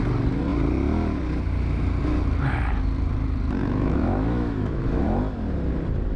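Big adventure motorcycle's engine running under way on a dirt track. The revs rise and fall several times, twice in quick swells about four to five seconds in, over a steady rush of wind.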